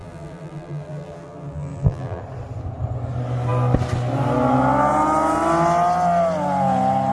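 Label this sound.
car engine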